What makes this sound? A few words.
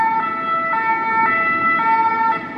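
siren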